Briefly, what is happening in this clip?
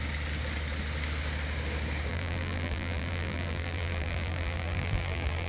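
Wind noise on a phone microphone.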